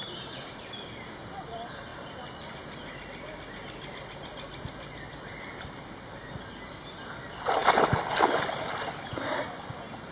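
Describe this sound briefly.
A Finnish Lapphund wading and pouncing in shallow lake water while hunting fish, sending up loud splashes in two bursts.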